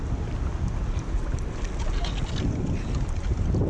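Wind buffeting the microphone as a loud, steady low rumble, with scattered small clicks and rustles over it.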